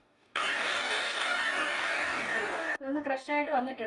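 Electric mixer grinder running in short bursts for about two and a half seconds, grinding almonds in its steel jar; its motor whine rises a little and then falls before it cuts off sharply.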